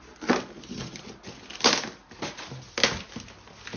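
Cardboard packaging of a flat-pack desk being handled and pulled apart: a scatter of sharp knocks and scrapes, three of them loud, roughly a second apart.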